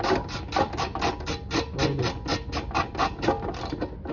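Ratchet wrench clicking rapidly and evenly, several clicks a second, as it is worked on a bolt of a Yamaha YBR 125 motorcycle.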